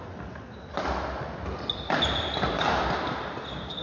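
Badminton rally on an indoor court: several sharp racket hits on the shuttlecock, with shoes squeaking briefly on the wooden floor and footfalls, in an echoing sports hall.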